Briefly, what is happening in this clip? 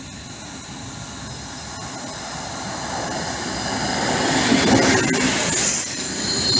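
PKP Intercity Pendolino (ED250) electric train coming in and rolling slowly along the platform.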